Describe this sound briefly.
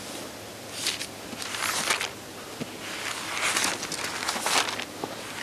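Bible pages being turned.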